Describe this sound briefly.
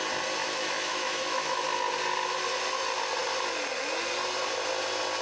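Electric jigsaw running steadily as it cuts scrap wood.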